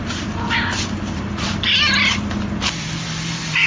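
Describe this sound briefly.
Domestic cat meowing again and again in short, clipped "kwah" calls, about a dozen of them, over a steady low hum.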